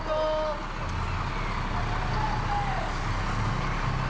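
Fire engine's engine running close by, a low steady rumble coming up about a second in, under loud street noise with scattered distant voices.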